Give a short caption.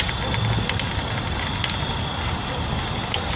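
Molten aluminium being poured into a sandy ant mound: a few sharp, brief pops and crackles.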